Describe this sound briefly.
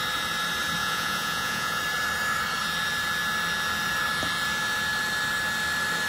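Small handheld electric blower running steadily with a buzzing hum, blowing across wet poured paint.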